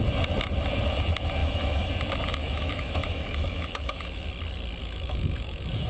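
Riding noise from a bicycle on the move: wind buffeting the microphone and road rumble, with scattered light clicks and rattles, and a sharper knock near the end.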